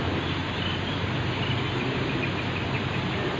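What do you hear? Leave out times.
Birds chirping over a steady outdoor hiss.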